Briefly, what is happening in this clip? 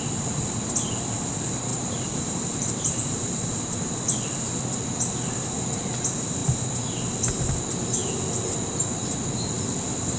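Evening chorus of crickets and other insects: a steady high-pitched trilling.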